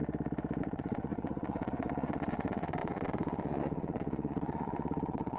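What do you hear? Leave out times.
Enduro motorcycle engine running steadily, its revs rising and falling a few times as the throttle is worked.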